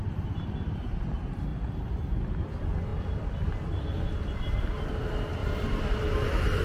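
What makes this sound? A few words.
road traffic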